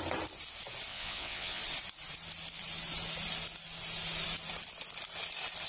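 Chopped onions, green chillies and cumin sizzling steadily in hot oil in a non-stick kadai as they fry towards golden brown, with a spatula stirring them and a few short knocks.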